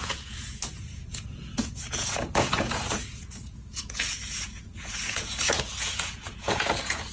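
Pages of a large discbound paper planner being turned by hand: faint paper rustles and swishes, with a few louder flaps about a third of the way in and near the end.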